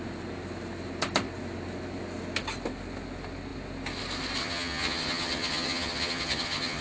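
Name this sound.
blender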